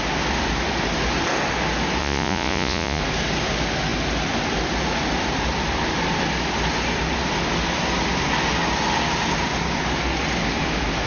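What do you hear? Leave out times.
Several go-karts racing together around an indoor track, giving a steady, unbroken drone of machinery.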